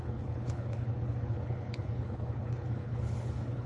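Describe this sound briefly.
Coach engine running, heard inside the passenger cabin as a steady low hum. Occasional short knocks and rattles come through it.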